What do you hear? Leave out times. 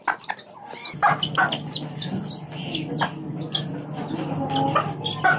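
Young Aseel chicks cheeping in short, scattered calls, with a hen clucking among them, while they peck at feed on the ground.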